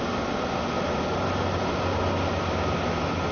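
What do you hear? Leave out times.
Steady cabin noise inside a long-distance coach at highway speed: engine drone and road noise, with a thin steady whine throughout.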